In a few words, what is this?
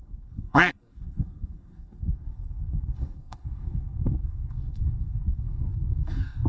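human voice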